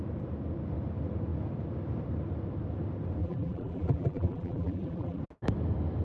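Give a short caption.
Steady low road and engine noise inside a moving car's cabin.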